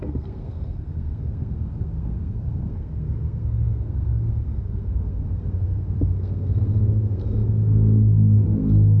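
Low, dull rumble of wind buffeting a muffled microphone, growing louder over the last few seconds.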